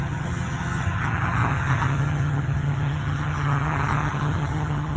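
Cars passing close by on a highway at speed, tyre and engine noise swelling twice, about two and four seconds in, over a steady low hum.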